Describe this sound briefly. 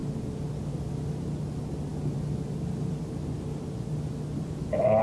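Steady hum and hiss of the recording while no one speaks.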